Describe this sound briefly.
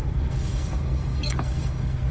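2012 LML Duramax 6.6 L V8 turbodiesel idling steadily, heard from inside the cab as a low rumble. A few light clicks come through as buttons are pressed on a dash-mounted scan tool.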